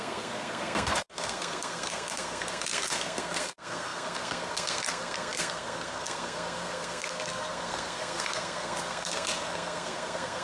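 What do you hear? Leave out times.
Kitchen worktop handling noise over a steady appliance hum: scattered light clicks and crinkles as food and kitchenware are handled.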